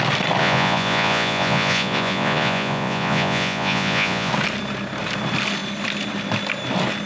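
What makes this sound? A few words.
snowblower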